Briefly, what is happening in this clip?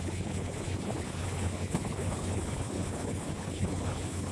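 Steady low drone of a passenger ferry's engines under way, mixed with wind noise on the microphone and the rush of water.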